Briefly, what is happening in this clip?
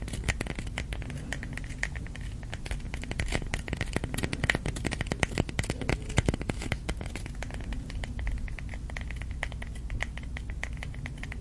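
Long fingernails scratching and tapping over a small smooth stone close to the microphone, a dense run of fine scratches and clicks.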